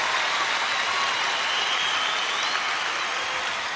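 A large concert audience applauding and cheering, steady throughout, with a few whistles over the clapping.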